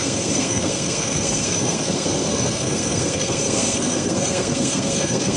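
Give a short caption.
Numatic Henry vacuum cleaner running steadily at full speed, freshly repaired, with a steady whine over a rush of air and good suction.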